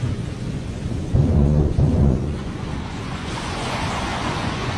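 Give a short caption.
Erupting volcano: a loud rushing roar that swells and fades in slow waves.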